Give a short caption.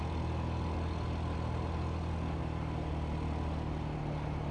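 SYM ATV engine running steadily while riding on a paved road, its pitch shifting slightly with the throttle a few times.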